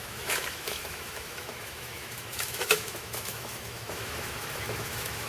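A few sharp plastic crackles and knocks from a plastic bottle as a puppy plays with it, the loudest about two and a half seconds in, over a steady low rumble and hiss.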